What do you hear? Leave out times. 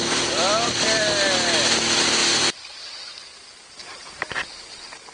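A small 30 hp motorboat's engine running steadily under way, with rushing wind and water.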